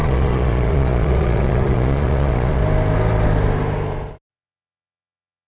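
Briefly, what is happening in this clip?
Yamaha XJ6 Diversion F motorcycle's inline-four engine running at low revs while riding slowly, its pitch rising and falling a little, with road and wind noise.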